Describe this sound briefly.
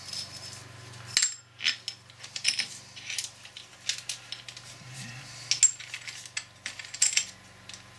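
Gears and small steel parts of a Boxford lathe apron clinking and clicking against each other and the housing as they are fitted by hand: many short, sharp metallic clicks and taps.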